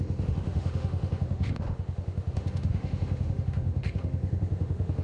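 A motorcycle engine idling close by: a steady, low, rapid pulsing beat, with a few brief clicks over it.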